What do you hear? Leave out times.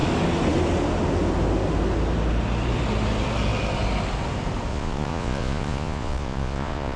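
Steady road traffic noise from a busy multi-lane street, with cars and buses passing.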